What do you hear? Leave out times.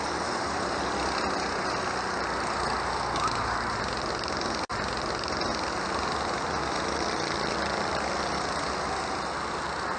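Racing go-karts' engines running as a pack of karts laps the circuit, a steady mechanical din.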